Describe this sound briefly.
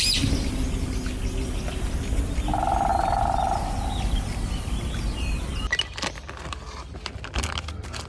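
Wild birds singing.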